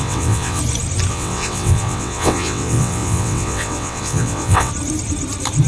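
Crickets chirping steadily, a fast pulsing high trill, with a few sharp clicks (the loudest about four seconds in) and faint low thumps.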